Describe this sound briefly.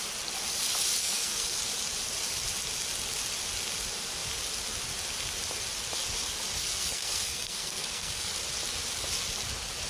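Steady rushing of a flowing river, interrupted by a few cuts.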